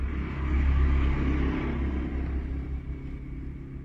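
Yamaha YZF-R1's crossplane inline-four running at idle through an Austin Racing aftermarket exhaust. It swells louder about half a second in, then eases back.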